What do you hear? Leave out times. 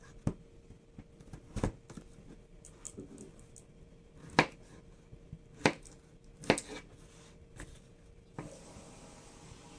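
Kitchen knife cutting a Mexican squash on a plastic cutting board.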